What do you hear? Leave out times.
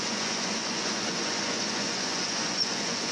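Caterpillar D8H crawler bulldozer's turbocharged six-cylinder diesel running steadily under work, heard loud from the operator's seat, with the machine's mechanical clatter mixed in.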